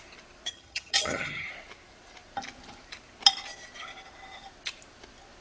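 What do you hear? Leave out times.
Metal spoon clinking and scraping against a ceramic rice bowl and an earthenware pot while eating. About a dozen sharp clinks come at irregular intervals, some ringing briefly, with softer scrapes and eating noises between them.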